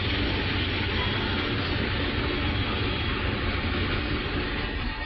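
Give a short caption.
Freight train passing behind a diesel locomotive.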